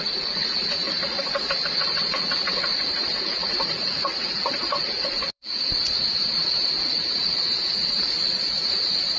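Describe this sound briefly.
A steady, high-pitched chorus of night insects, with light clicking and scraping of a bamboo stick stirring beaten egg in a split bamboo tube, in two spells.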